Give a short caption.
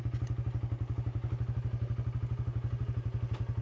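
A vehicle engine running steadily at an even speed, with a rapid, regular firing pulse.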